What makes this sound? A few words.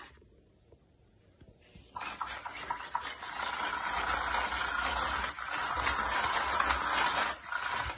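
cat toy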